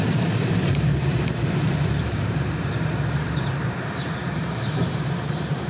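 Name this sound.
car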